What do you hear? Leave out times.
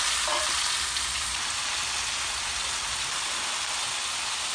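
Chopped garlic and jelly ear mushrooms sizzling in hot oil as they are stir-fried in a pan.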